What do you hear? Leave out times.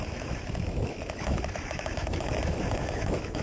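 Mountain bike rattling over a rough dirt trail.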